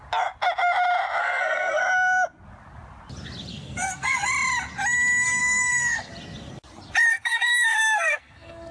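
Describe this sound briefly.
Domestic chickens calling loudly again and again: drawn-out calls, many holding a steady note before dropping off, coming in bunches with short lulls between.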